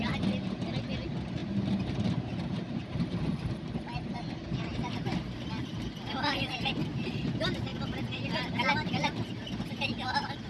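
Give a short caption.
Van engine and road noise heard from inside the moving cabin, a steady hum whose pitch shifts up and down as the van changes speed.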